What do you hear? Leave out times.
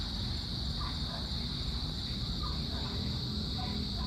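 Steady dusk insect chorus: one continuous high-pitched trill that does not vary, with faint short chirps scattered through it and a low background rumble.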